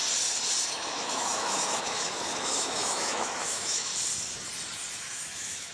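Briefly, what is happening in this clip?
The Ffestiniog Railway's small narrow-gauge steam locomotives Palmerston, Welsh Pony and Prince working a train along the line, with steam hissing from their open cylinder drain cocks and wheels running on the rails.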